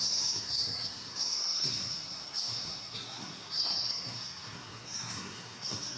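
Basketball bouncing on a hardwood gym floor, with many short high-pitched sneaker squeaks as players cut and stop on the court.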